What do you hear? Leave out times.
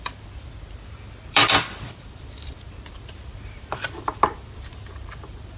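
Scattered light clicks and taps of paper-craft supplies being handled on a work mat and in a clear plastic storage case, a few at a time with quiet gaps between.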